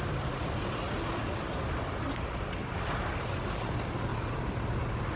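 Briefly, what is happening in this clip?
Street traffic: a steady low rumble of passing vehicles.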